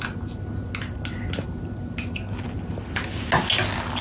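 A toddler chewing food, with small wet mouth clicks and smacks, then one sharp slap near the end as he claps his hands together.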